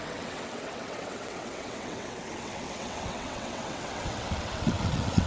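Shallow, muddy river water rushing steadily over stones. From about four seconds in, wind buffets the microphone in low, uneven gusts.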